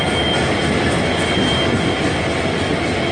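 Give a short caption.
Passenger train rolling out of a station at low speed, heard from the coach: a steady rumble of wheels on rail with a faint wheel squeal and a few sharp clicks as the wheels run over rail joints and points.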